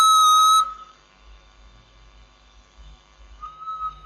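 A single steady whistled note lasting under a second, loud enough into the computer microphone to distort. About three and a half seconds in, the same note comes back more quietly, played back through the computer's speaker.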